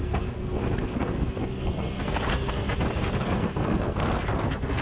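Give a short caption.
Motorboat under way, its engine running steadily beneath heavy wind buffeting the microphone.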